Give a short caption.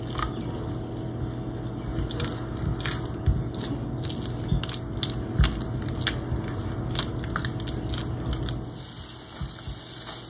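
Silicone spatula mashing and stirring cream cheese with sour cream in a glass bowl: soft irregular squelches and light clicks against the glass.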